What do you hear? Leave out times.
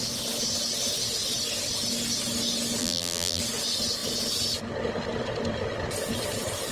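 Old Craftsman wood lathe running with a steady motor hum while sandpaper is held against the spinning maple cup.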